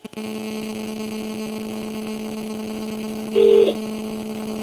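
A mobile phone on 2G (GSM) places a call, and its radio bleeds into the audio as a steady electrical buzz of about 217 Hz. The buzz starts right after the last keypress clicks, about a third of a second in. A little past halfway one short ringing-tone beep sounds over it.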